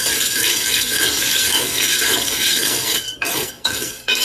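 Roasting coffee beans stirred in a cast iron skillet, rattling and scraping against the iron. The stirring is continuous at first and breaks into separate strokes with short pauses near the end.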